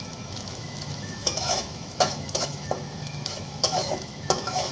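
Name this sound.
frying onions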